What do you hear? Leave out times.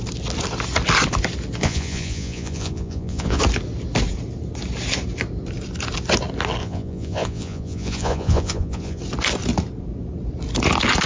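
Vinyl LP records in plastic outer sleeves being flipped through in a bin: irregular crinkling of the plastic and sharp clicks as the jackets fall against one another.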